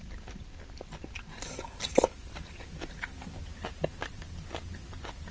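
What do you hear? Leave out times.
Close-miked chewing and biting of fried chicken and rice.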